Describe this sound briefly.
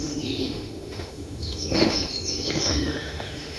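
Woodland birdsong: several birds singing short, repeated chirping phrases, some falling in pitch, over a faint background hush. Now and then there are a few sharp clicks and soft rustles.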